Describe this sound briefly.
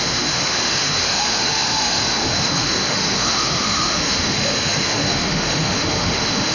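Steady rushing spatter of water churned up by a homemade paddle boat's paddles, sounding like heavy rain.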